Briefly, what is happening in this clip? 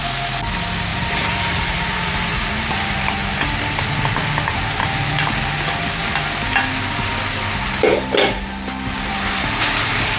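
Vegetables and fish sizzling in an oiled wok, stirred and scraped with a wooden spatula, with scattered clicks of the spatula against the pan.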